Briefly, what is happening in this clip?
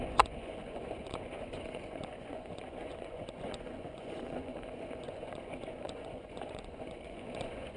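Mountain bike riding over a dry, rocky dirt singletrack: a steady rumble and rattle of tyres and bike over the trail, with a few sharp clicks and knocks now and then as it hits rocks.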